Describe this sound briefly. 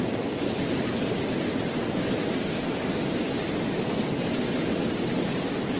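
Fast-flowing river current rushing steadily, an even low wash of water with no breaks.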